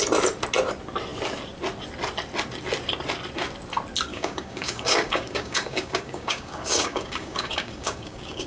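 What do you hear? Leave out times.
Close-miked eating sounds from a person eating coconut-milk-stewed tilapia by hand: wet chewing, lip smacks and finger sucking in irregular sharp clicks, with a few louder bursts and light clinks of the dish.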